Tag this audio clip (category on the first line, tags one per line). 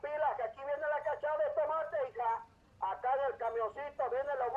Speech > Solo speech
sonsonate
central
salvador
voice
field
recording
street
el
america
vendor